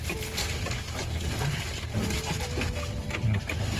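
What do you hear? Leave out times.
Steady low mechanical hum, with scattered light clicks and taps of wires and metal parts being handled inside a freezer cabinet.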